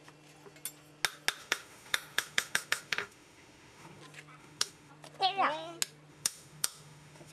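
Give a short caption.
Blacksmith's hand hammer forging a steel knife blank from a piece of brake disc rotor on an anvil.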